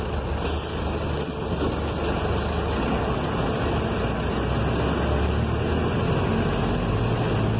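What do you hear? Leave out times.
City bus driving along, heard from inside the cab at the front: a steady low engine rumble under the hiss of the tyres on wet road.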